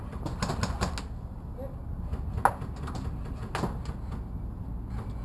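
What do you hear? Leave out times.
Irregular sharp clicks and taps, as from airsoft guns firing and BBs striking.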